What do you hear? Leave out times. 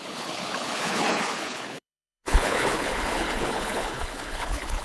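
Sea surf.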